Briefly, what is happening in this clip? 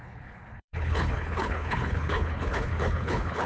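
Diesel engine of a long-hood semi tractor with straight stacks, running loud and deep with a rapid, rhythmic clatter as the tractor rolls slowly past.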